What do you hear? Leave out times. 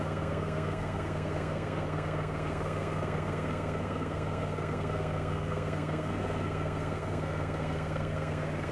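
Lyman boat's inboard engine running steadily under way, a constant drone.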